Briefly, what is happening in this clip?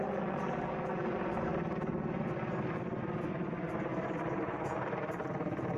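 Boeing AH-64D Apache attack helicopter in flight: a steady, loud sound of its rotors and twin turboshaft engines.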